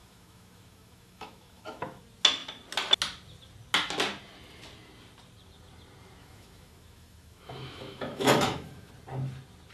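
Knocks and clinks of metal and wood parts being handled on a table saw as its blade is changed: the throat plate lifted out, the blade taken off the arbor, and the arbor washer and nut set down. Sharp knocks come in a cluster a couple of seconds in, with a longer clatter about eight seconds in.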